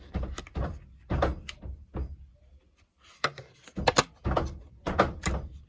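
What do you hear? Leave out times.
Hard plastic phone case being handled and flexed close to the microphone: a run of irregular plastic thunks, taps and clicks.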